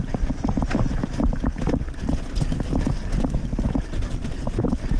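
Mountain bike rattling and clattering over a rough trail, a dense, uneven run of knocks from the frame and parts, with wind buffeting the microphone.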